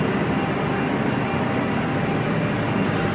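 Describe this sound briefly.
Automatic horizontal waste-paper baler running: a steady mechanical hum and rumble from its motor and hydraulics.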